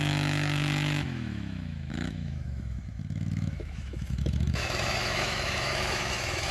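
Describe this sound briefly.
Small engines of modified lawn tractors running and revving as they drive through mud, the pitch rising and falling.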